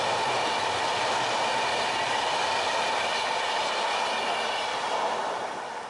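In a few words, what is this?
diesel train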